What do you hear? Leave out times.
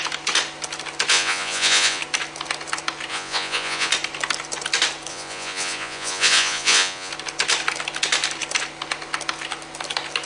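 Typing on a laptop keyboard: irregular bursts of quick key clicks with short pauses between them, over a low steady hum.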